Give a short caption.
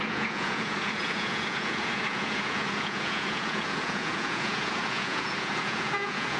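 Wirtgen W 2200 cold milling machine working under load, its diesel engine and milling drum grinding off the old asphalt surface as a loud, steady grinding noise.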